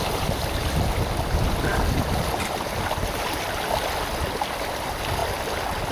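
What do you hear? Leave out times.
Water rushing and splashing along the hull of a Sailfish 18 sailing yacht under way, with wind buffeting the microphone as a steady low rumble.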